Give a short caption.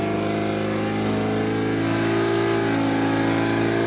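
Portable fire pump engine running at high revs, pumping water into the laid hose lines.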